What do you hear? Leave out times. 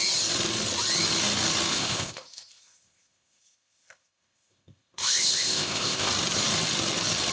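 Sewing machine stitching a slanted shoulder seam in a kurta, running in bursts.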